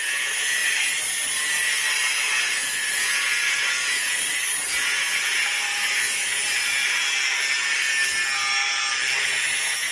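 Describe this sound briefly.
Angle grinder with a new cut-off wheel cutting through steel shim stock: a steady high-pitched grinding hiss.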